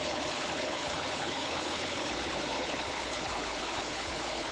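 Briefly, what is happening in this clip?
Electric countertop blender running steadily, grinding green chillies, tomatoes, shallots and garlic with oil into a paste.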